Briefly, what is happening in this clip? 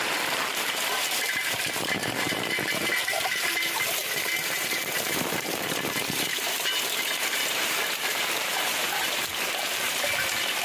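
Steady rain falling and splashing on wet ground and into standing water.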